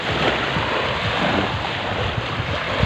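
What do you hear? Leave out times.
Small waves washing onto a pebbly sand beach, with wind rumbling on the microphone.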